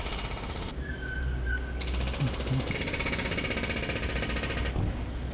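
Jackhammer breaking up the road at roadworks, a fast, even rattle of strokes that is loudest in the middle, over a low steady rumble. A short high squeal comes about a second in, and a sharp knock near the end.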